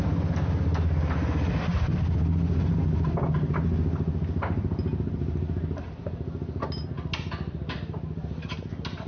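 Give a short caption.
A motor engine runs steadily with a low hum.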